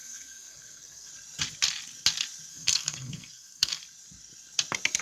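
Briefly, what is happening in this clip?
A running Lego Technic model.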